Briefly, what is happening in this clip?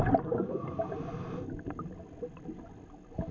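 Scuba diver breathing through a regulator underwater.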